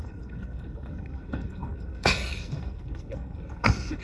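Library room tone: a steady low hum, with two short rustling noises about two and four seconds in, the second starting with a soft knock.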